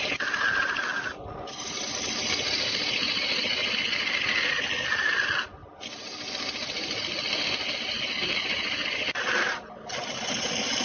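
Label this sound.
wood lathe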